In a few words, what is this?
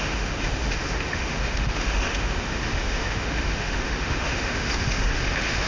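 river water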